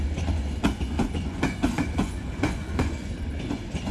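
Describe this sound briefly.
Romanian CFR passenger coaches rolling past, their wheels clicking rhythmically over the rail joints above a steady low rumble.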